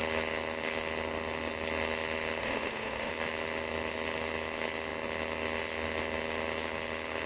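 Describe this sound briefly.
AC TIG welding arc burning on aluminium, a steady buzzing hum with hiss that does not break while the bead is laid.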